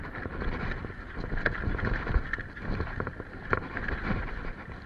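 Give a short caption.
Enduro mountain bike rolling fast down a rough dirt trail: a continuous rattle and whir of tyres, chain and frame, with many sharp knocks as it hits bumps and rocks.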